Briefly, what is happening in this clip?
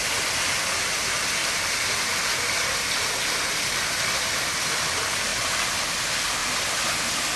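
Small, thin waterfall splashing steadily into a shallow rock pool: an even, unbroken hiss of falling water.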